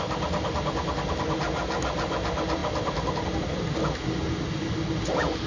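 Bambu Lab 3D printer at work printing a plastic part: a steady fan-and-motor hum with the stepper motors ticking in a fast regular pattern for the first half. About three and a half and five seconds in come two short rising-and-falling motor whines as the print head makes quick moves.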